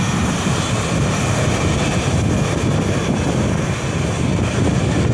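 Twin rear-engined jet airliner's engines running as it taxis and turns onto the runway: a loud, steady rushing noise with a low rumble underneath.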